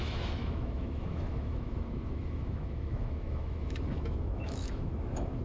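Steady low rumble of strong wind buffeting the microphone over open water, with a few light clicks and a brief hiss about four to five seconds in.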